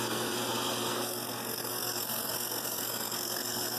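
Truck-mounted dry bulk blower, driven off the transmission PTO, turning at about 1,800 rpm with the truck engine held at 1,000 rpm: a steady machine hum with hiss, a little quieter from about a second in.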